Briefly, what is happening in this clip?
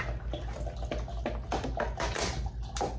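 Water poured from a plastic bottle into a large glass jar of chopped fruit, with the bottle crackling and clicking as it is handled; later a long metal spoon stirs the fruit, knocking against the glass.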